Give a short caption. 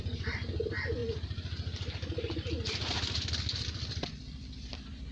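Domestic pigeons cooing over and over in a loft.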